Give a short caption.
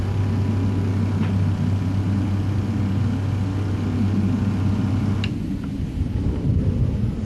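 Aircrete foam generator discharging foam through its wand, with irregular hissing and sputtering of air and foaming solution.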